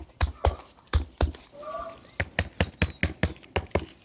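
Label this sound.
mallet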